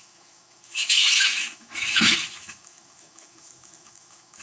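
A coffee mug knocked down on a hard desk twice, about three seconds apart, with a short slurp between.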